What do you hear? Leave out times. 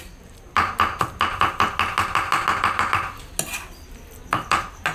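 Meat cleaver chopping on a thick round wooden chopping block, mincing food in runs of quick chops with short pauses between them.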